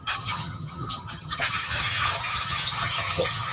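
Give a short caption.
Tamarind water being poured from a metal cup into a stainless-steel bowl of ground peanut paste.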